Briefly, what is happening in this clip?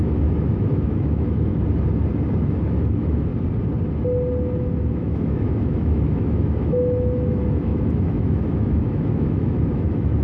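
Airbus A320 cabin noise in the climb after take-off, heard from a window seat over the wing: a steady, loud drone of the jet engines and rushing air.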